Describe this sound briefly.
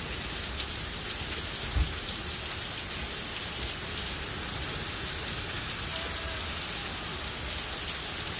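Heavy rain pouring steadily onto a street, lawn and parked cars.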